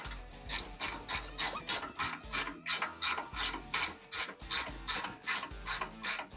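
Hand ratchet wrench being cranked on a nut at the go-kart's front end, its pawl clicking in a quick, even run of about four to five clicks a second that stops near the end.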